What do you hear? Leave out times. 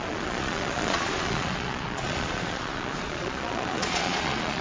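Ice hockey play on a rink: skate blades scraping the ice as a steady hiss, with a few sharp clacks of sticks and puck, and spectators talking faintly.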